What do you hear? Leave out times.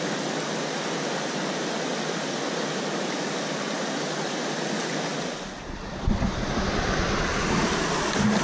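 Steady rush of a shallow rocky stream running over a riffle.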